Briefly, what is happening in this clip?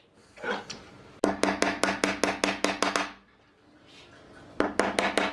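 Claw hammer driving nails into the edge of a pine board.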